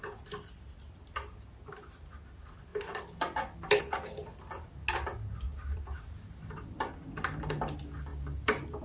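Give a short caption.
Irregular clicks, taps and light knocks of plastic and metal parts being handled and fitted onto a snowblower's small engine during reassembly.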